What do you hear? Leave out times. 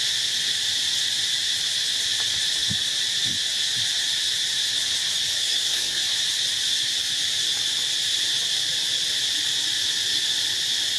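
Insects droning in a steady, high-pitched chorus.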